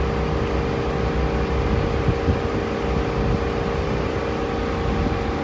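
Steady mechanical hum of a running machine, a low rumble with a steady tone in it, and a couple of light knocks near the end.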